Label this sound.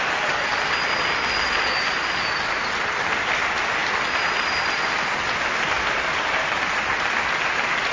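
applause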